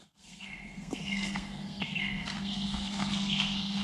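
Wild birds chirping and twittering over a steady low hum, after a brief drop-out in the sound near the start.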